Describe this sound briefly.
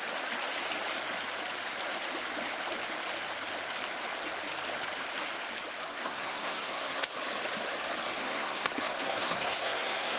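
Shallow river rushing over rocks.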